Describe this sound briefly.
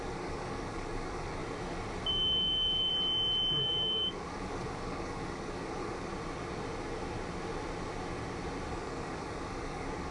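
Steady engine and airflow noise inside a small aircraft's cockpit in flight.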